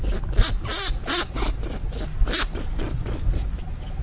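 Short, sharp rustles and crackles of long grass stems being disturbed around a young hare, several in the first three seconds, then quieter.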